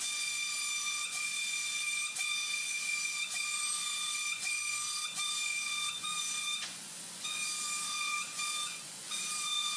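Paint spray gun spraying: a steady hiss with a high whistle, stopping briefly about six and a half seconds in, then triggered in shorter spells toward the end.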